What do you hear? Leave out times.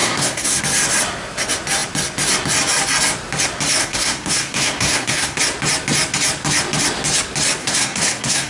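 Pencil scribbling rapid looping shading strokes on sketchbook paper.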